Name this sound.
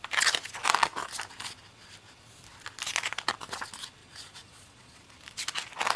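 book pages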